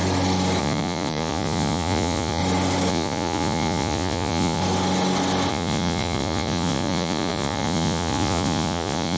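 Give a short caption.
John Deere X724 garden tractor's engine running steadily with the mower deck engaged, cutting grass.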